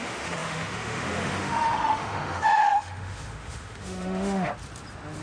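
A car drives along the road, its engine and tyres making a steady rumble, with a brief high tone, the loudest sound, about two and a half seconds in. Then two drawn-out low animal calls, each falling in pitch at its end.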